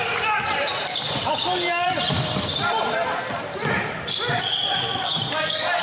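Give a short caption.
A basketball being dribbled on a hardwood gym floor during play, with the voices of players and onlookers in the gym.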